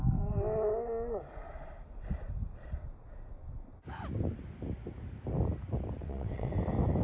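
A woman's drawn-out, wavering vocal exclamation, then from about halfway through, wind buffeting the microphone.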